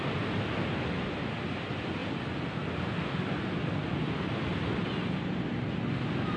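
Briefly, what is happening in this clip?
Steady rushing noise of wind and surf at the shore, with no distinct events.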